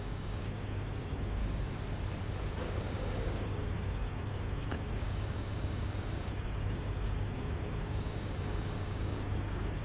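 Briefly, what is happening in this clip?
Loudspeaker playing an OFDM acoustic data transmission: a short burst.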